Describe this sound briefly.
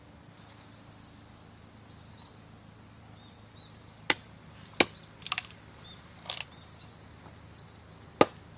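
A blade chopping small pieces of wood on a wooden block: about fourteen sharp, irregular strikes, some in quick pairs, with long gaps between them.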